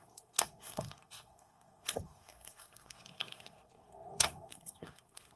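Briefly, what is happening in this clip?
Glossy slime being stretched and pressed by hand into clay and sprinkles: sticky pops and crackles, four sharp ones standing out among smaller ones.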